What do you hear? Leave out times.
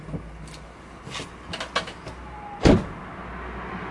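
Small clicks and knocks around a parked car.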